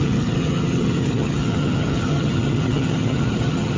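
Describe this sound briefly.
New Holland TG285 tractor's diesel engine running steadily under ploughing load, heard as an even drone from inside the cab.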